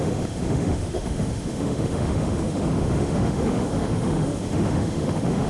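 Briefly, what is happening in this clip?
Electric scooter's 800 W motor whining, its pitch rising as the scooter accelerates.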